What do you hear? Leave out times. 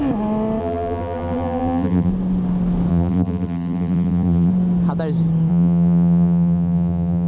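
Motorcycle engine running on a bare exhaust pipe with the muffler removed, revving hard as the bike pulls away.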